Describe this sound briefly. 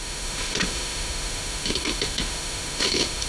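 Knife cutting and scraping at a wooden fireboard, carving the notch for a hand-drill friction fire: scattered sharp clicks and short scrapes, a few of them louder.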